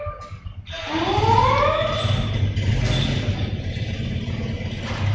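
An engine revving up and back down, starting suddenly about half a second in, then running on with a steady low rumble.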